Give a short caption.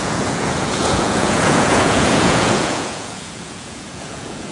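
Atlantic surf breaking on a sandy beach and washing up the shore.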